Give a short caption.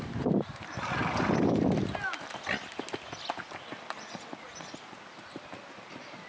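Hoofbeats of a grey Lusitano stallion cantering on arena sand.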